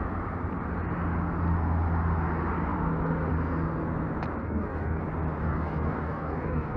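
A motor vehicle's engine running steadily with a low hum, over outdoor background noise. It gets a little louder between about one and a half and three and a half seconds in.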